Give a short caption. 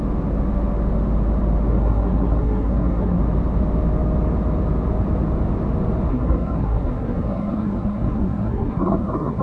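Truck engine and road noise while driving.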